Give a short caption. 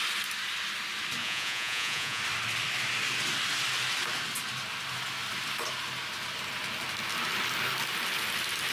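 TT-gauge model trains rolling along the layout's track: a steady rushing hiss of metal wheels on the rails.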